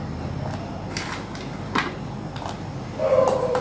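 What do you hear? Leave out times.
Metal spoon stirring milk in a steel pot, clinking and scraping against the sides in scattered light clicks.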